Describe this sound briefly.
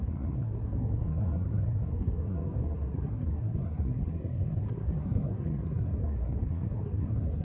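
Airliner cabin noise during descent: the steady low rumble of the jet engines and airflow heard from inside the cabin, with a faint steady hum over it.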